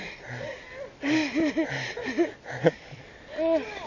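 Short voiced sounds in quick rising-and-falling runs, with hard breathing, from people climbing steep wooden stairs.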